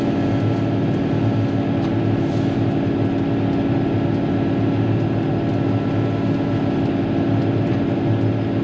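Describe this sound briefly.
Caterpillar motor grader's diesel engine running steadily as the grader travels and grades, heard from inside the cab.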